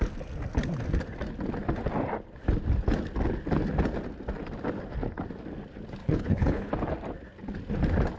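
Mountain bike rolling fast down a dirt trail: tyre rumble with frequent knocks and rattles of the bike over bumps, and wind on the microphone.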